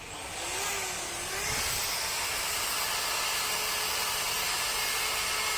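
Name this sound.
electric blower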